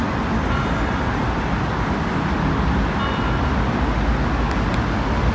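Steady low rumble of city road traffic, with a few faint, short high chirps of birds about a half and three seconds in. There is a single sharp click about four and a half seconds in.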